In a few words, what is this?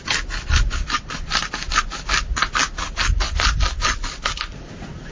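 spice mill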